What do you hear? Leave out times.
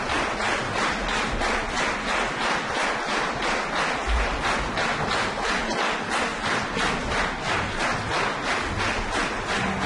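Concert audience applauding.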